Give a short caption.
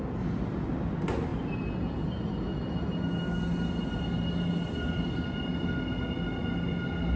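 Semboku Rapid Railway 12000 series electric train starting to pull out of the station.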